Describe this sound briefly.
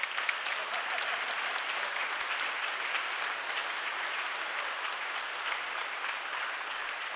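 Crowd applauding.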